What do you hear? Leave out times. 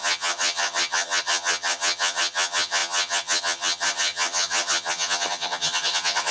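Goldenrod hand-drill spindle spun back and forth between the palms in a western red cedar hearth board.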